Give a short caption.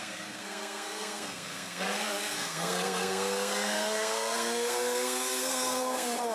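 Small four-cylinder engine of a Fiat Seicento race car weaving through a cone slalom, revving up hard and dropping back again and again as the driver lifts and changes gear.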